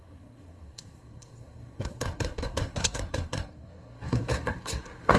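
Rapid, urgent knocking on a door in two flurries, the first about two seconds in and the second a little before the end, with a louder knock right at the end.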